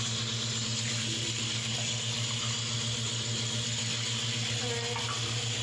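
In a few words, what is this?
water tap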